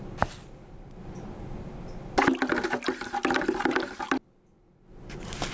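Water swirling and sloshing in a pail as hydroponic nutrient solution is stirred with a stick, loudest in a stretch through the middle, with many small clicks; it stops briefly and starts again near the end.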